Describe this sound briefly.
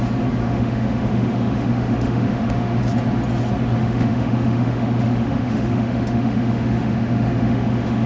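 Steady low machine hum.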